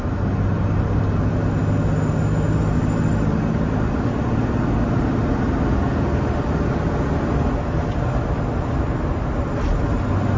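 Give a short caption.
Cabin sound of a 2003 Toyota Tacoma pickup driving on the road: steady engine and tyre noise.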